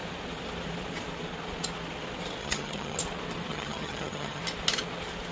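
A handful of light, sharp clicks of a small screwdriver and wire pin against the terminal and plastic housing of an opened clothes iron as the cord's wire is worked into its terminal, over a steady low hum.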